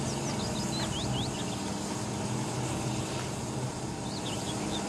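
John Deere tracked excavator's diesel engine running steadily while its grapple works, with a few short bird chirps near the start and again about two-thirds of the way through.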